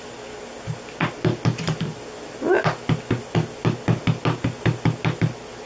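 Ink pad dabbed repeatedly onto a rubber stamp mounted on an acrylic block to re-ink it: a quick run of light taps, about five a second, starting about a second in and stopping just before the end.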